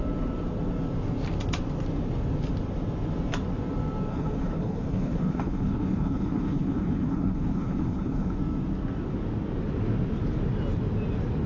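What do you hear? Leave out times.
Steady low rumble of a Boeing 787-9 airliner's cabin, from engine and airflow noise, with a faint steady hum.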